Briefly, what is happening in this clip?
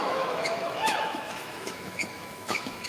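Badminton rally.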